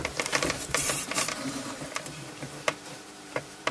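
Handling noise: a quick flurry of small clicks and rustles for about a second and a half, then a few scattered single clicks, as the phone and camera are moved about over a plastic seed tray.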